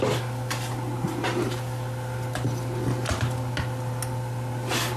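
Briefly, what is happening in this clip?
Workbench handling sounds: small clicks, taps and light metallic clatter as a camcorder viewfinder circuit board and a soldering iron are picked up and moved.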